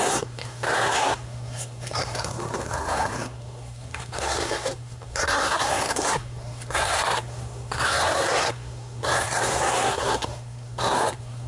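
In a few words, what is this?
trowel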